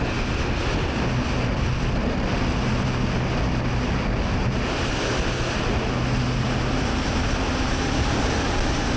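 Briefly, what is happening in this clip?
Wind rushing over the onboard camera microphone of an Art-Tech Diamond 2500 electric RC glider in flight, loud and steady, with a low hum from its spinning propeller and electric motor.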